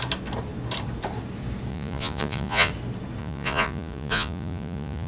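Ratchet socket wrench clicking in a few short, irregular bursts as it loosens the spark plug in a Honda HS742TA snow blower engine.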